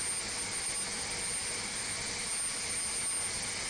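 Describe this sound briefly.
Detroit Diesel Series 60 inline-six turbo diesel running at full throttle and full load on an engine dynamometer, held steady near 2,075 rpm at about 600 hp. Loud, even engine noise with steady high-pitched whines over it.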